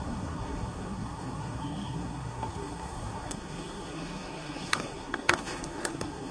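Car cabin: low engine and road rumble as the car drives and slows to a stop, turning quieter about three and a half seconds in. A few sharp clicks follow about a second later.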